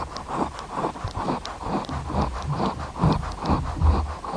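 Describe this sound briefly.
Newborn chihuahua puppies suckling at their mother's teats: a faint, quick, even run of soft wet sucking and smacking sounds.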